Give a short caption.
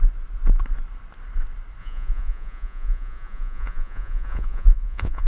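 Wind buffeting the action camera's microphone, a loud fluctuating low rumble, with several sharp knocks.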